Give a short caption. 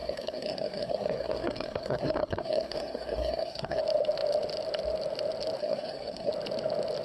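Underwater ambience picked up by a camera while snorkeling.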